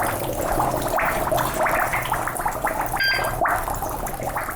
Saint-Cierge-la-Serre, France - Big bubbles big problems
In an underground mine, I'm trying to explore, but I encounter problems. My feet makes bubbles. It's nothing else than methane gas, an explosive gas. Incomes are massive. Detector is becoming crazy and it's shouting alert. In fact, this is a dangerous place.